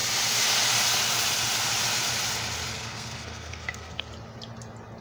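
Chicken broth poured into a hot skillet, hissing and sizzling as it hits the browned drippings left from searing pork chops, deglazing the pan. The hiss is strongest about a second in and dies away over the next few seconds into a faint simmer with a few light pops.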